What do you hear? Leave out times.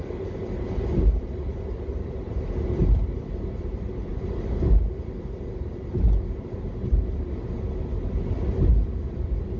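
Car driving on the road: a steady low rumble of engine and tyres, broken by frequent irregular thumps as the wheels go over bumps in the road.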